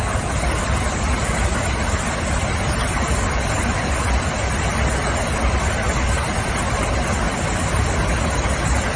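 Steady cabin noise inside an airliner in flight: a constant low rumble with an even rushing of airflow and engines.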